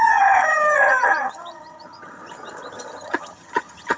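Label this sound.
rooster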